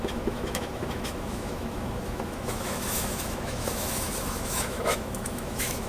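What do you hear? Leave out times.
Felt-tip marker writing on vellum drafting paper in short scratchy strokes.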